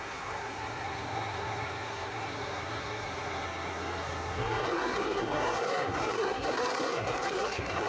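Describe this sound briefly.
Cordless drill driving a half-inch step bit (Unibit) through the sheet-steel side of an electrical panel. The drill first runs with a steady whine.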